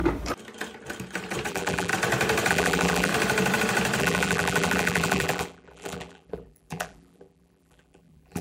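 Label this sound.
sewing machine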